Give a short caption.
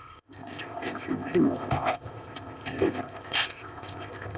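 A metal ladle stirring cooked kidney beans in thick gravy in an aluminium pressure-cooker pot: liquid sloshing and squelching, with a few sharp clinks of the ladle against the pot.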